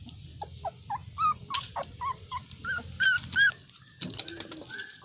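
Puppy whimpering and yipping: a quick run of short, high-pitched cries, two or three a second, loudest just after two and a half seconds in. They stop near three and a half seconds in, and a few sharp clicks follow.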